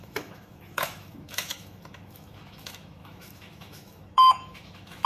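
KERUI KR-X1 alarm control panel's keypad beeping twice, about a second apart, with short steady tones as its keys are pressed. Before that come a few light clicks.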